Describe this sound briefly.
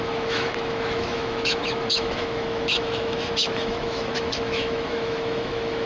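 European rhinoceros beetle stridulating as it is prodded and handled.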